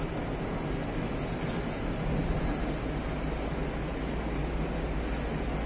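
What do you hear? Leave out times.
Steady low rumble of road and engine noise heard inside a moving car's cabin, with a few faint brief ticks.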